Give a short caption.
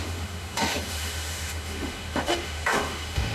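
A metal spatula scrapes and turns pineapple and pork in a metal wok, making about seven sharp scrapes against the pan.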